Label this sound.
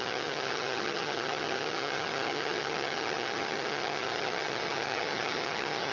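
ocean waves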